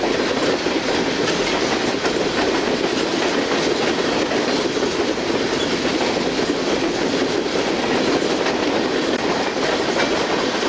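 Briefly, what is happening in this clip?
CSX train of open-top coal hopper cars rolling past, a steady rumble of steel wheels on rail with clicks of the wheels running over the track.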